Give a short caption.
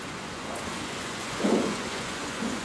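Steady rain ambience with a few sparse drop ticks.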